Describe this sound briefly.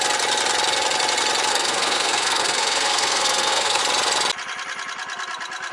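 Walk-behind tractor (motoblock) engine running under load as it pulls a potato digger through the soil.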